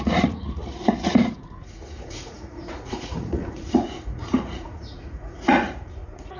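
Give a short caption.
Large kitchen knife chopping a red onion on a wooden cutting board.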